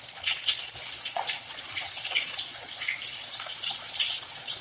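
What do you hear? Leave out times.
Sabudana vadas deep-frying in hot oil in a steel kadai: a steady crackling sizzle as fresh raw patties are slipped into the oil.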